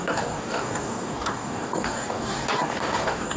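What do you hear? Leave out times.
Handling noises as a plastic cable entry housing and solar cables are fitted on the van's metal roof: scattered small clicks and taps at irregular intervals. Insects drone steadily at a high pitch in the background.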